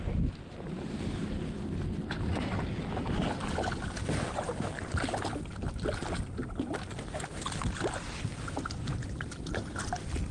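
Wind rumbling on the microphone and water lapping against a kayak hull, with many small clicks and splashes. Near the end a hooked fish splashes at the surface beside the kayak.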